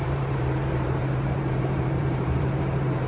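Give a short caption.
A 2016 NovaBus LFS city bus's Cummins 8.9-litre six-cylinder ISL-G natural-gas engine runs steadily, heard from on board.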